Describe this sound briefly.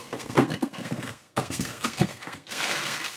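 Paper packaging crinkling and rustling as it is handled, with scattered sharp crackles and knocks.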